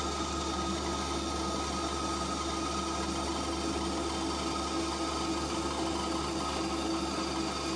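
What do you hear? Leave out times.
Einhell TC-SB 200/1 benchtop bandsaw running and cutting a 32 mm oak block: a steady machine sound with held tones under the rasp of the blade in the wood. The blade is a well-worn original Einhell blade, and the cut drifts to one side.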